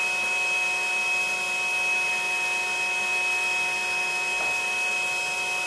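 Bee vacuum's motor running steadily, a constant hum with a high whine.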